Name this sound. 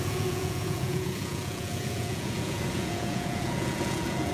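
level crossing alarm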